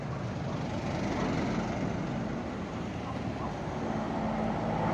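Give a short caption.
Road traffic passing: light trucks, cars and a motorcycle driving by one after another, their engine and tyre noise rising and falling.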